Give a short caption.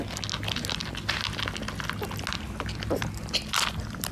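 Boxer puppies crunching dry kibble.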